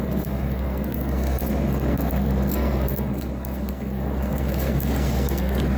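Budgerigar pecking and husking seeds from a millet spray: many small, irregular clicks and crunches over a steady low hum.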